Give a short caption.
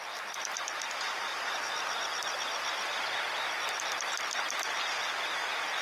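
Steady outdoor ambience by a river before dawn.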